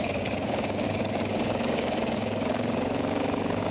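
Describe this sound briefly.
Suzuki DR650 single-cylinder four-stroke motorcycle engine running steadily while riding a rough dirt trail, its revs rising and falling a few times with the throttle.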